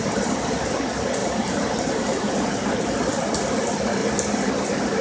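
Rain falling steadily in a thunderstorm: an even hiss, with scattered ticks of drops striking close by.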